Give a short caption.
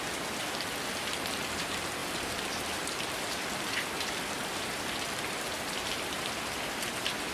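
Steady rain falling: an even hiss with individual drops ticking sharply here and there.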